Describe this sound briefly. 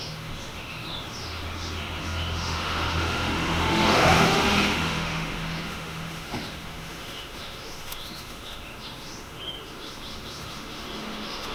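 Outdoor ambience: small birds chirping in many quick, short notes.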